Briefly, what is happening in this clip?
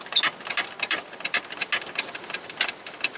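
Foot-pumped hydraulic scissor jack being pumped as it lifts its load, its pedal and linkage giving a run of sharp, irregular metallic clicks.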